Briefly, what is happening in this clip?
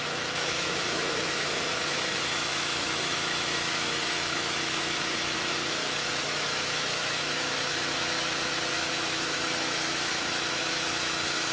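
Pressure washer running, its water jet spraying onto a large steel gear: a steady loud hiss over the hum of the washer's pump motor.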